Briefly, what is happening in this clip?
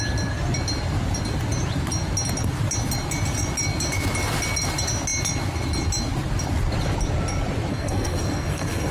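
Leafy plant stems being snapped off and a plastic bag crinkling as greens are picked by hand, in a quick run of short crackles and snaps. Short high chirps repeat throughout.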